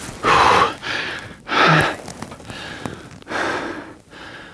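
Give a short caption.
A man breathing heavily in sharp, gasping breaths, six in a row, the pauses between them growing longer.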